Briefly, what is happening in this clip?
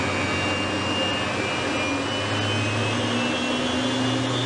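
Rolls-Royce Viper 535 turbojet of a BAC Strikemaster running on a ground run, heard from the cockpit: a loud steady jet roar with a high compressor whine that rises steadily in pitch as the engine spools up.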